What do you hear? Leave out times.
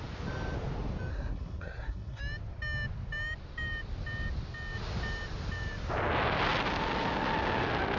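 Wind buffeting the microphone with a steady rumble and whooshing gusts, as a paraglider flies.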